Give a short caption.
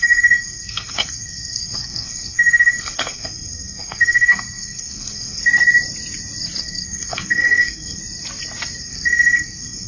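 Night insects, crickets among them, keeping up a steady high-pitched drone.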